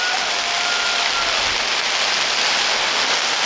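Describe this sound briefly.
Chicken strips sizzling steadily in their juices on a hot steel disc griddle, a constant even hiss.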